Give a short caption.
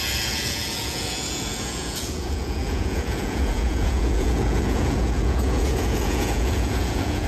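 Articulated low-floor tram passing close by, its steel wheels rumbling on the rails.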